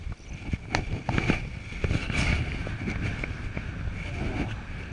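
Wind from paragliding flight rushing over the microphone, with scattered sharp clicks and a thin steady high tone underneath.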